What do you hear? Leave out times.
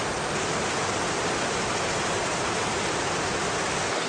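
Stream water rushing over rocks, first a small waterfall's steady pour.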